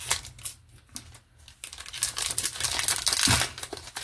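Foil Yu-Gi-Oh! booster pack wrapper being torn open and crinkled by hand: scattered crackles at first, then a denser run of crinkling and tearing from about two seconds in.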